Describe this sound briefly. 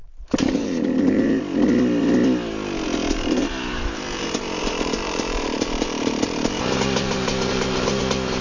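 Yamaha YZ250 two-stroke single-cylinder dirt bike engine running.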